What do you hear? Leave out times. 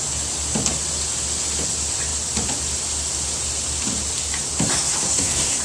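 Water spraying from a garden hose pistol-grip nozzle.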